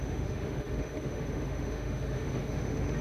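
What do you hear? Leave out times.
Steady low drone of a ship's engine, a continuous rumble with a thin high whine running above it.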